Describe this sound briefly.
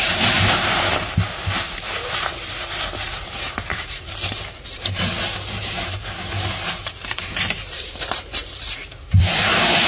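Hands crushing crunchy clumps of baking soda and sifting the powder through the fingers: a crisp crunching and rubbing hiss that comes in several louder bouts, with softer sifting and a few light knocks between them.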